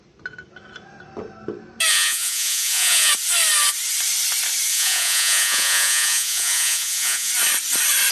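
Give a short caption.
Metal engine parts clatter as they are handled.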